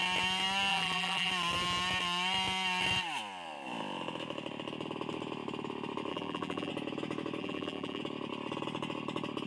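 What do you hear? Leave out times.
Chainsaw engine running.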